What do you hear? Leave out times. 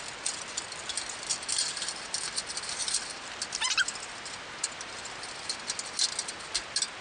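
A string of plastic Christmas mini-light bulbs and their wires clicking and rattling against each other and against the bars of a metal birdcage as the string is threaded through: dense, irregular small clicks and jingles.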